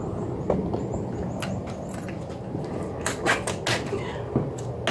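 Small sharp clicks and crinkles of fingers working the red plastic backing film of double-sided tape from under a stainless steel bumper guard, scattered, with a quick run of several clicks about three to four seconds in.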